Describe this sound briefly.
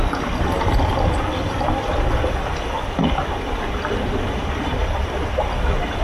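Running water trickling steadily, with a low rumble underneath.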